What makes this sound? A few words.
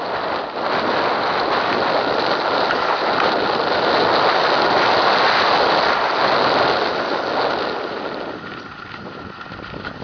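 wind noise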